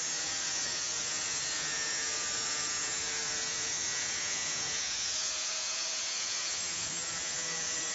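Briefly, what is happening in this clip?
Corded angle grinder with a thin cut-off wheel cutting through aluminum sheet, running loud and steady with a high whine.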